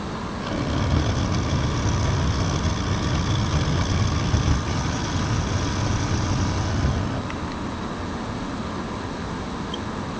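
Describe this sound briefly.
Precision Matthews PM-25MV benchtop milling machine running steadily, taking two cutting passes across an aluminium part.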